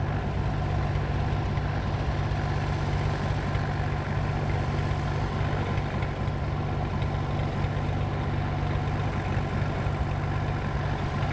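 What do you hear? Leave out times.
Van's RV-7 light aircraft's piston engine and propeller running steadily.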